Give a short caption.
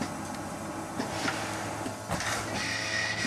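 Automated metal-forming machine running: repeated clicks and clacks from its steel tooling over a steady low hum.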